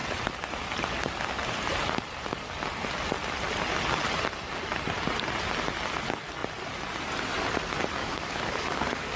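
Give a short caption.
Rain-swollen runoff stream rushing down a wooded hillside over wet leaves, with rain falling. A steady wash of water noise with scattered sharp little taps.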